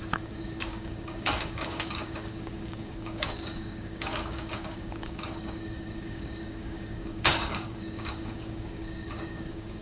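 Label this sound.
cat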